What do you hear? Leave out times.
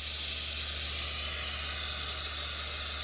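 Hand-held brazing torch flame hissing loudly against the copper refrigerant line joints as they are heated to unbraze them.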